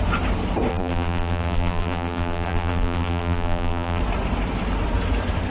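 Capcay vegetables in sauce sizzling and bubbling steadily in a wok over a gas flame as starch slurry is poured in, with a few faint taps of a spoon against the bowl.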